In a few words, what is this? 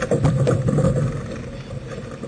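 sailboat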